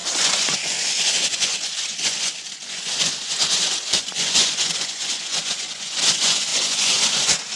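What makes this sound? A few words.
rustling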